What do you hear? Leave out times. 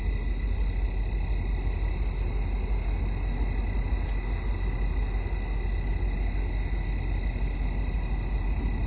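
Crickets chirping in a steady high-pitched chorus over a low, steady rumble.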